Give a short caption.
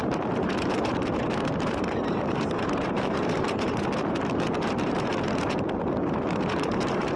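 Steady, loud rush of wind buffeting the microphone, mixed with the road noise of a moving vehicle.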